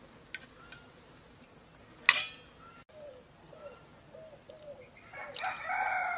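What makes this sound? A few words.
rooster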